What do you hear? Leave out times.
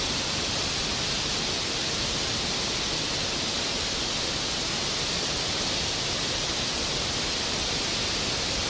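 Steady rushing hiss of river water over rapids, even and unbroken.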